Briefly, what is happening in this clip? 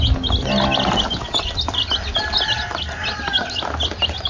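A brood of baby chicks peeping continuously, a dense chorus of short, high cheeps, with quick taps of beaks pecking feed off a plastic basin. A few lower calls stand out now and then.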